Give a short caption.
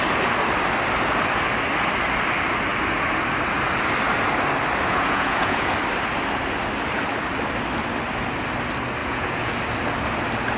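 Steady rush of wind and sea waves.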